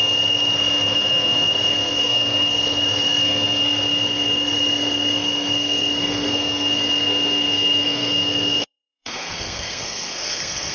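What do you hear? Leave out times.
Centre lathe turning a metal worm shaft with coolant flowing.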